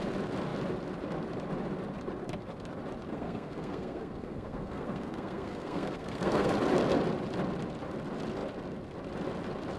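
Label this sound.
rain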